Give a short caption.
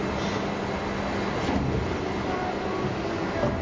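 Plastic injection moulding machine running with a steady hydraulic hum.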